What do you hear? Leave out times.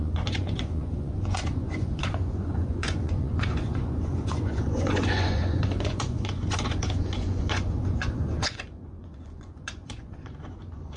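Small sharp clicks and taps of plastic and metal parts as a carburetor is fitted back onto a STIHL MS180C chainsaw.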